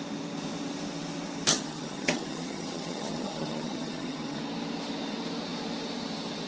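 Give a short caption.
Steady hum of a room air-conditioning unit running.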